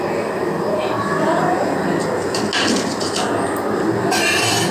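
Metal spatula against a flat pan and plate as a cooked pancake is lifted off and set down: one sharp clink a little past the middle, a lighter tap, then a short scrape near the end.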